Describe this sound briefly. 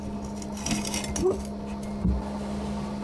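Dremel rotary tool running at high speed, its whine dipping and wavering under load as it grinds the steel saw blade and sands the wooden handle, with a grinding rasp from the contact.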